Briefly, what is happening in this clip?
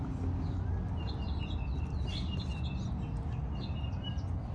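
Small birds chirping in short, quick repeated phrases throughout, over a steady low rumble, with a couple of sharp clicks.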